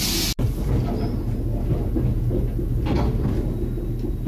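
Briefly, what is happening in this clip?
Inside the cab of an RA2 diesel train under way: a steady low running rumble with irregular clicks and knocks from the wheels crossing switches and rail joints.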